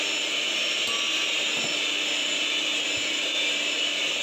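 Electric hand mixer running steadily, its beaters whipping egg whites into a foamy meringue in a glass bowl.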